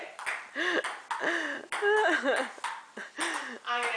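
Celluloid-style table tennis ball clicking off paddles and the table during play, several sharp ticks spaced irregularly about a second apart, with a voice laughing over them.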